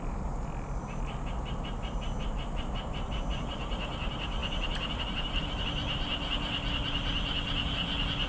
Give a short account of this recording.
...after a long dry period there are some summer rain events in Gangwon-do...the days of rain stir amphibian activity in the small remnant wetland...still, the water level has dropped due to the nearby 위엄 dam responding to summer electricity demand in nearby Seoul...